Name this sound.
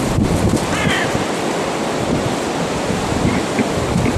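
wind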